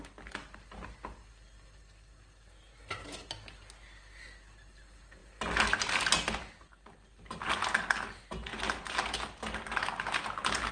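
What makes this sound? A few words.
mussel shells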